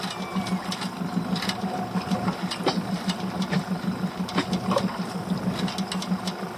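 Small boat's outboard engine idling steadily with a low, fast-pulsing hum, and a few scattered clicks and knocks over it.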